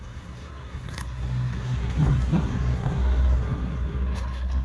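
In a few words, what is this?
vehicle engine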